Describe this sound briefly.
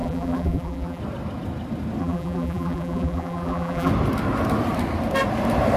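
Highway traffic going by.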